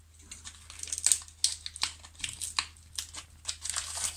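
Wrapper of a fresh yeast block crinkling in the hand as the yeast is crumbled into a glass bowl of sugar: a scattered run of small crackles.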